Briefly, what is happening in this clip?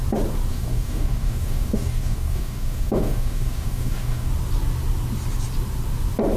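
Dry-erase marker writing on a whiteboard: several short, separate strokes over a steady low hum.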